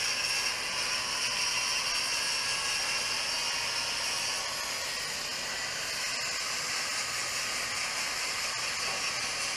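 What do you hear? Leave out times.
Angle grinder running steadily with a high whine while grinding down the cap pass of a steel pipe weld, dressing an uneven final pass smooth.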